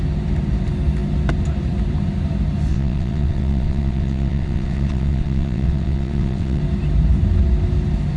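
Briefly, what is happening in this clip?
Airbus A320 cabin noise during the landing rollout: a steady low rumble from the engines and the wheels on the runway, with a steady engine hum, as the airliner slows on the ground with its spoilers raised.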